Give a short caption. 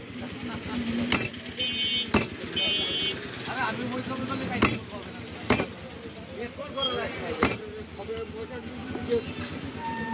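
Butcher's cleaver chopping meat and bone on a wooden log chopping block.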